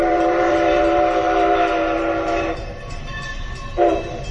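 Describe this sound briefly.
Multi-note chime train whistle sounding a chord.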